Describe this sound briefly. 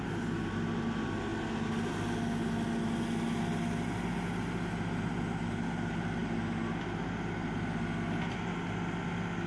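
Backhoe loader's diesel engine running steadily while working a stump crusher attachment.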